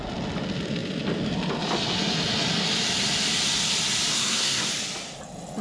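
Steady sizzling hiss from a hot cast-iron skillet on a propane camp stove, starting about one and a half seconds in and cutting off shortly before the end.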